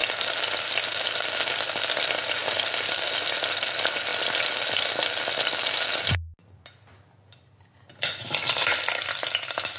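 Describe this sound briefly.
Shredded chicken in spiced masala sizzling in a nonstick frying pan while a spatula stirs it, with scattered scrapes and taps; later, with liquid added, it sizzles on as a simmering sauce.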